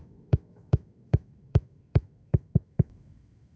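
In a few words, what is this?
wooden stake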